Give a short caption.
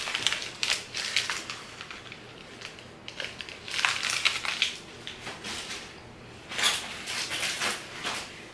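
Plastic bag and packaging crinkling and rustling as items are rummaged through and pulled out, in bursts with short pauses.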